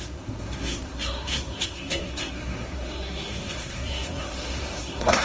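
Safety razor scraping through lathered scalp stubble in short, quick strokes, about three a second at first, then fewer. A short, louder sound comes near the end.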